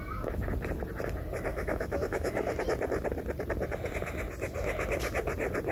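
Paint marker tip scribbling on paper: quick back-and-forth scratchy strokes, several a second, as a small shape is filled in with black.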